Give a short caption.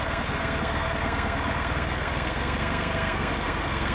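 A John Deere 318's two-cylinder Onan engine running steadily.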